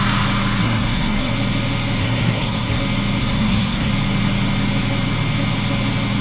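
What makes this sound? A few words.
mechanical hum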